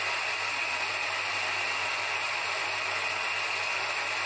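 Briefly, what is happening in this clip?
Electric bench grinder running steadily, a bacan agate stone held against its spinning polishing wheel. A constant motor hum under a steady high-pitched whir.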